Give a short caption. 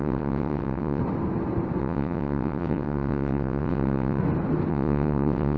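Nissan Micra K12 driving at steady speed, heard from inside the cabin: a continuous drone of engine and tyre noise, with an occasional light knock.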